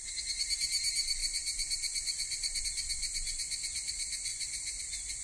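Insects chirring: a steady, high-pitched, rapidly pulsing buzz that starts just after the beginning and eases off a little near the end.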